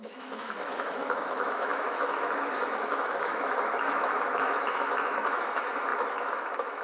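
Audience applauding: a few scattered claps at first, quickly filling out into steady applause, then cut off abruptly near the end.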